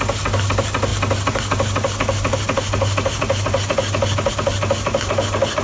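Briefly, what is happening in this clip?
Schoenner "Lipsia" toy live steam engine running at a steady speed: a rapid, even beat of exhaust puffs with steam hissing.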